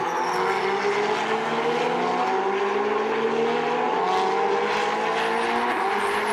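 Several Ferrari Challenge race cars' V8 engines running hard, their notes overlapping, with the pitch climbing steadily as they accelerate.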